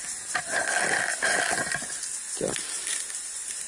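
A tight-fitting lid on a tin of air-rifle pellets being twisted and worked open: scraping and squeaking for about a second and a half, then a single sharp click.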